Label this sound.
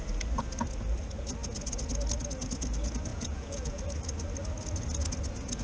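ratchet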